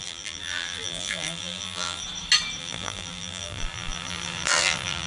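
A few sharp clinks of a steel ladle against a steel wok and bowls as curry is served, over steady cricket chirping. A low rumble swells about three and a half seconds in and slowly fades.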